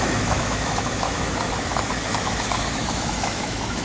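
Passing car traffic: a steady rush of tyre and engine noise as cars drive by, with faint clip-clop of carriage horses' hooves moving away.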